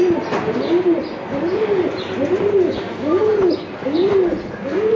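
Pigeons cooing in a steady, even run of low coos, about three every two seconds, with small birds chirping briefly and high above them.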